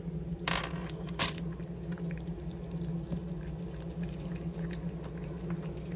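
A ceramic cat-food dish clinks twice against a wooden tabletop about half a second in, then a cat eats wet food from it, with faint, quick little chewing and lapping clicks. A steady low hum runs underneath.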